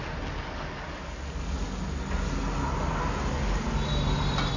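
Flour-coated chicken breasts sizzling as they fry in butter in a pan, over a steady low rumble. The sizzle grows louder about two and a half seconds in.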